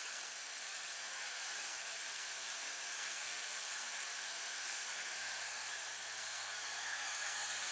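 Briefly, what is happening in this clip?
Air assist for a diode laser engraver: a loud, steady hiss of compressed air blowing through the nozzle at the laser head while the laser cuts.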